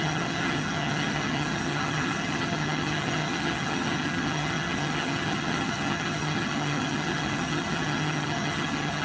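Steady, even rushing noise of hot water being drawn through a combi boiler from a running tap, at a flow set to about 11.9 litres a minute.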